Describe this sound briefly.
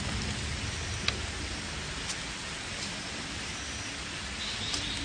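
Thin wooden sticks clicking and knocking together as they are gathered and lashed into a stick cage trap, scattered irregularly over a steady hiss of background noise.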